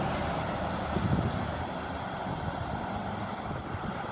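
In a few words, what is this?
bus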